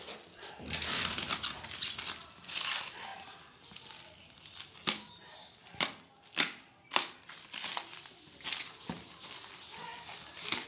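Clear plastic stretch-wrap film crinkling and tearing as it is pulled and cut off a cardboard box. A stretch of rustling crinkle comes first, then a string of sharp snaps and ticks as the film pulls and tears.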